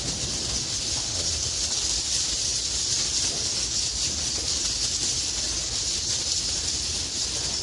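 Dense, steady high-pitched chorus of swiftlet calls filling the concrete bird room of a swiftlet nest house: live edible-nest swiftlets twittering together with the swiftlet-call lure sound played through the house's amplifiers and tweeters. It sounds like an unbroken hiss-like chirring.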